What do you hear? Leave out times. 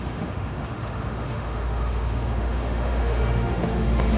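Street traffic.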